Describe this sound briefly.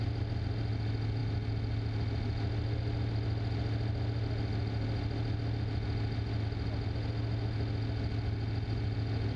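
Off-road race vehicle's engine idling steadily, heard from on board while the vehicle stands still.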